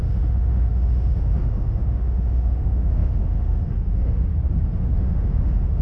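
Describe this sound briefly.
Steady wind rumble on the microphone aboard a small boat at sea, with the wash of waves and the boat underneath.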